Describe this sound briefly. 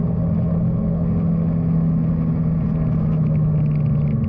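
BMW E30 316i rally car's four-cylinder engine, heard from inside the cabin.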